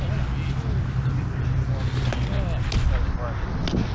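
Outdoor ball-field ambience: a steady low wind rumble and faint distant voices, broken by a few sharp pops of baseballs striking leather gloves, the loudest near the end.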